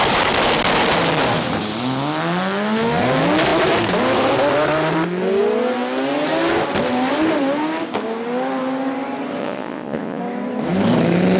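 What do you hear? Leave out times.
Honda drag-race cars' engines revving hard during burnouts and launch, with tyre squeal.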